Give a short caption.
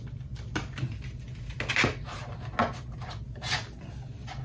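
Cardboard, paper and plastic packaging of a Blu-ray limited edition being handled: scattered clicks, taps and rustles.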